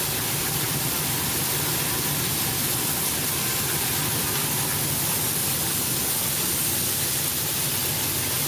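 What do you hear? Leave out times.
CA-3000 bubble vegetable washer running with onions in its tank: a steady motor hum under the even rush of pumped air bubbling and churning the water.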